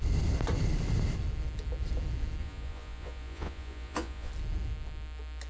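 A steady low hum, with rustling handling noise for the first second or so, then several sharp clicks as a motorcycle's fuel filler cap is shut and locked with its key.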